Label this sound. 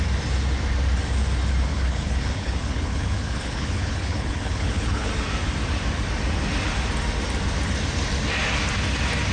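diesel locomotive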